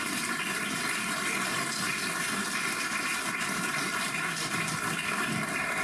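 Audience applauding: many people clapping together at an even level.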